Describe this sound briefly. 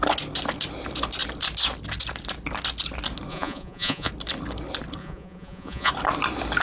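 Close-miked chewing and biting of a pepperoni cheese pizza: many sharp crunching and smacking clicks at an uneven pace.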